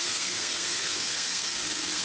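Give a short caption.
A steady, even hiss, unchanging throughout.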